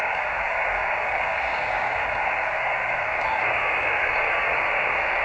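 Steady static hiss from an amateur radio receiver's speaker, narrow like a radio passband, with no clear beacon tone in it. A faint mechanical whir, likely the telescope mount's motor moving the antenna, shows about 1.3 to 2 seconds in.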